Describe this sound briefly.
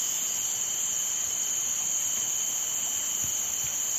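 Steady, high-pitched drone of a tropical forest insect chorus, with a few short bird chirps now and then.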